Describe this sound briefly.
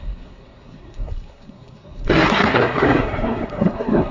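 Thunderstorm sound.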